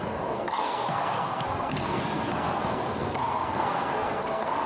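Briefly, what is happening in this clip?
One-wall handball rally.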